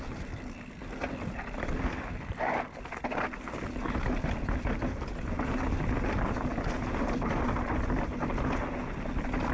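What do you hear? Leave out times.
Mountain bike riding fast down a rough dirt trail: continuous rush of tyres and wind on the helmet camera, with frequent clattering knocks from the bike over roots and rocks.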